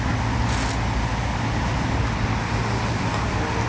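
Steady outdoor background noise: a low hum under an even hiss, like distant road traffic, with a brief high hiss about a second in.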